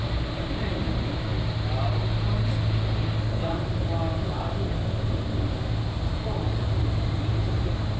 Zhongshan Rd., Magong City - In the temple
In the temple